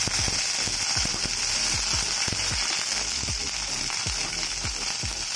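Curry leaves and cumin seeds sizzling in hot oil in a kadhai, a tempering (tadka): a steady hiss with frequent small pops and spits.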